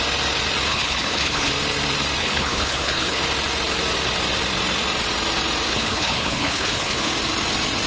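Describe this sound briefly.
Large band sawmill running steadily, its blade cutting lengthwise through a big trembesi (rain tree) log: a continuous machine drone under the hiss of the blade in the wood.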